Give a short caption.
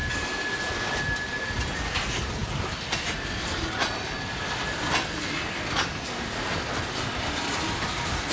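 Freight train hauled by Union Pacific 1158 rolling past, its wheels clicking steadily over the rail joints.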